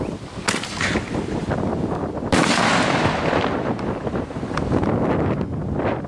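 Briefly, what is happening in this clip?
Aerial salute shell fired from a mortar tube.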